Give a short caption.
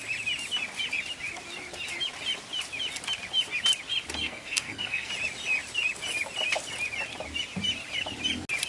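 Chickens on a farm, mostly chicks peeping rapidly and without pause in a dense chorus. Light clicks and taps of a machete working bamboo strips come through now and then.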